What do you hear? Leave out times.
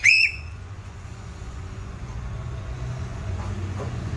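Sulawesi crow (gagak sule) calling in short, loud, rising notes in quick groups.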